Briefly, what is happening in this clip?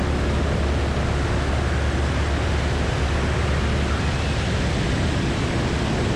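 Light propeller airplane in flight: steady engine and propeller drone with a deep low hum and a noisy hiss over it.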